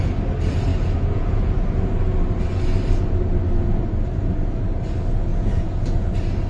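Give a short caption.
MTR Island Line M-Train running, heard from inside the carriage: a steady low rumble of wheels on rail under a constant hum.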